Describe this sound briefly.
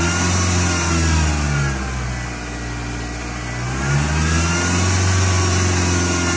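Volkswagen turbocharged engine revved repeatedly while stationary: about seven blips rise and fall in pitch.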